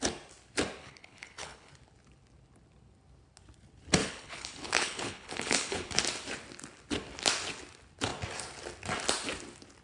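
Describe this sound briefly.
Thick pink slime being kneaded and poked with fingers, with dense sticky crackling and clicking. The sound comes in three long spells.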